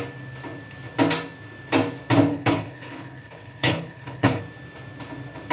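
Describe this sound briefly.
A yellow-crested white cockatoo flapping its wings hard, heard as a string of dull thumps and flutters in quick clusters of two to four, with short pauses between.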